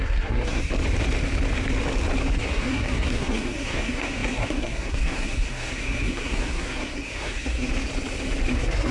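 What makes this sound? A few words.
mountain bike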